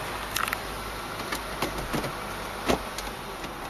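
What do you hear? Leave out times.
Automatic gear selector lever of a 2008 Mazda CX-7 being moved through its gated shifter, giving several sharp, irregularly spaced clicks and knocks over a steady cabin background noise.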